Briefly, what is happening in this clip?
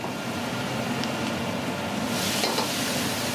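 Restaurant wok station: a lit wok burner running steadily while food deep-fries in a wok of oil.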